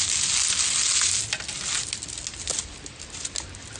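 Dry, crumbly leaves crackling and crunching as they are squeezed tightly in a fist, with many small sharp crackles that thin out toward the end.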